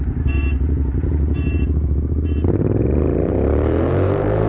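Royal Enfield Continental GT650's parallel-twin engine running steadily, then opened up hard for a launch about two and a half seconds in: the engine note climbs steadily and dips briefly at a gear change near the end. Three short high beeps sound before the launch.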